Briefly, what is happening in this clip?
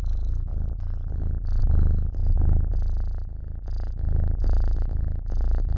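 Calico kitten purring.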